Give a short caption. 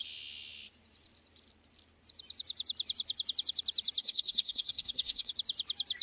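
Dusk insects, such as cicadas or crickets, calling in high, buzzing, rapidly pulsing trills.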